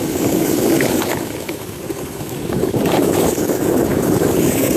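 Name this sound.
skateboard wheels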